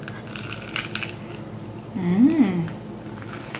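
Chewing a crisp breaded, deep-fried mozzarella stick: scattered crunchy bites and mouth clicks. About two seconds in comes one short hummed "mmm" that rises and falls in pitch.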